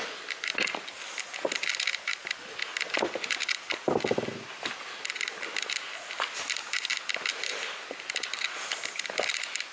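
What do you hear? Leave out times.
Footsteps crunching on dry leaves and loose flat stones: an irregular stream of crackles and scrapes.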